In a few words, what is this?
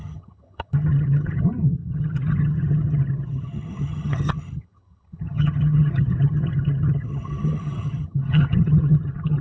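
scuba bubbles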